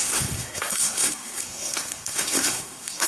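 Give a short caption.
Homemade glue slime being squeezed and stretched by hand, giving a string of small, irregular sticky clicks and crackles.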